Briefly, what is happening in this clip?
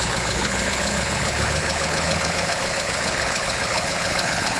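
BMW 520i (E60) N43 four-cylinder petrol engine idling steadily, heard from above with the bonnet open.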